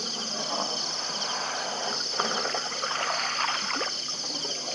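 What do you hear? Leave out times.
Night insects, crickets trilling steadily in a high, evenly pulsing chorus. Scattered short knocks and clicks sound over it.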